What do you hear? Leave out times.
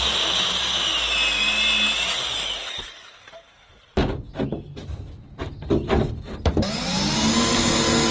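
Power tools working wood.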